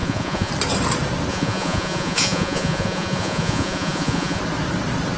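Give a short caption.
A metal spoon stirring and knocking against a metal cooking pot of frying curry.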